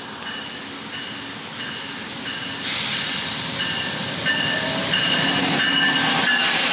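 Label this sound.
passenger train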